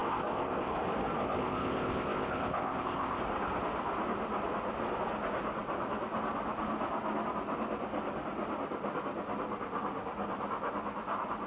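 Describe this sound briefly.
A train running on the line, its steady noise slowly fading as it draws away.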